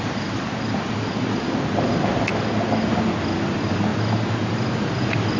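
Outdoor ambience: a steady low hum of distant traffic with insects chirping faintly and evenly, and a few faint clicks.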